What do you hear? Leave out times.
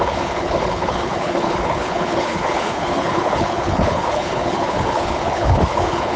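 Class 66 diesel locomotive, with its EMD two-stroke engine, passing close by hauling a train of flat freight wagons: loud engine and wheel noise with the wagons clattering over the rail joints.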